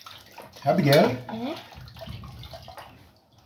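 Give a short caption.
A metal knife scrapes and clinks against a ceramic plate as food is served.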